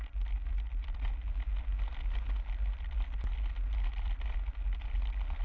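Wind buffeting the microphone of a camera riding along on a bicycle, a heavy low rumble, over the steady crunch and rattle of bicycle tyres rolling on a gravel trail.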